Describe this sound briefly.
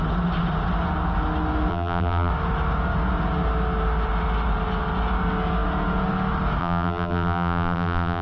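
1968 MGB GT race car's 1.8-litre B-series four-cylinder engine running hard at high revs under racing load.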